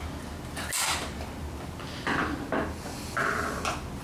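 Scissors cutting into a small cardboard pin box, with one sharp snip about a second in, then rustling of the box as it is handled near the end.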